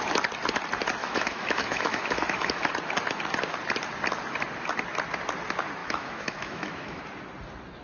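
Audience applauding, dense irregular clapping that dies away over the last couple of seconds.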